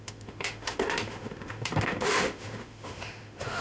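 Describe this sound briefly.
Hands pressing a greasy mix of sunflower seeds and peanuts into a metal bundt tin: scattered rustling and light clicks of seeds against the tin, coming in short clusters.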